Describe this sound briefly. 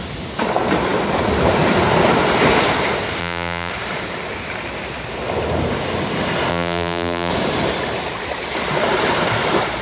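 Small waves breaking and washing up a pebbly beach.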